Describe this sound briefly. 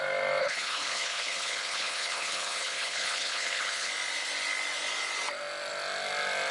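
Kärcher K4.98 pressure washer's motor and pump running with a steady hum and whine, not shutting off because its pressure stop function has been disabled.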